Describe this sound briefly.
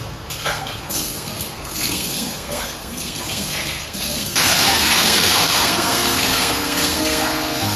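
Hot spring water splashing lightly as a person climbs into a wooden barrel bathtub.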